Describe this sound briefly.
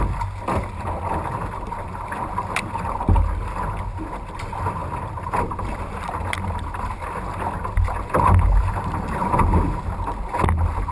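Canoe being paddled through choppy, windy water.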